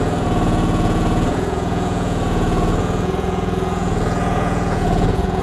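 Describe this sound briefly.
Briggs & Stratton gas engine of a KYMRON XH14 mini excavator running steadily while digging, its note shifting slightly now and then as the hydraulics take load.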